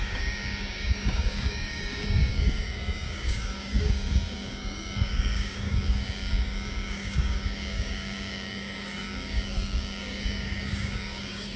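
A steady electric buzz over a low hum, with low rumbling and faint knocks beneath. The buzz cuts off suddenly about a second before the end.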